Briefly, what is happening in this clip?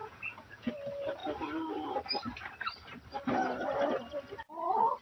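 Domestic fowl clucking softly in short calls.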